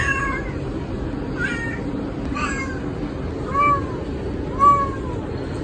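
Domestic cat meowing five times, short calls about a second apart, the last two rising then falling in pitch.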